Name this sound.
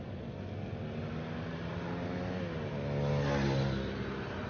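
vehicle engine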